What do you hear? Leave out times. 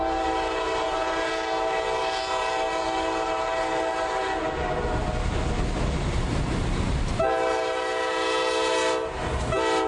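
Diesel freight locomotive's multi-note air horn sounding long blasts for a grade crossing as the train approaches.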